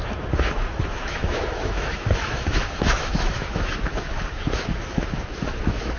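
Footsteps on a muddy dirt path: a run of soft, irregular steps, faint and close to the microphone.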